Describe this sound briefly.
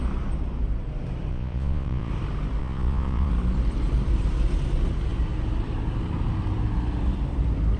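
Street traffic passing close by.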